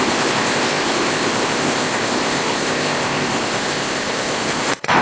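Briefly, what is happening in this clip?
Steady wash of city street ambience, an even hiss-like rush with no distinct events.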